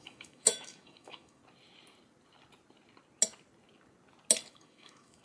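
A metal fork clinks sharply against a ceramic plate three times as food is scooped, with faint chewing between.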